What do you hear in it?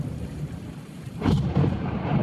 Loud Thunderclap
A loud & sharp pow followed by rumbling rolling thunder. I love these stormy days in Alabama.
field-recording, lightning, nature, rain, roll-of-thunder, storm, thunder, Thunderclap, thunder-crack, Thunder-roll, thunder-storm, thunderstorm, weather